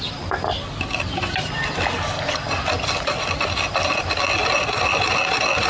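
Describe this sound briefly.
Wooden pestle grinding and stirring a wet paste of chilli, garlic, sugar and fish sauce in a wooden mortar: a few light knocks.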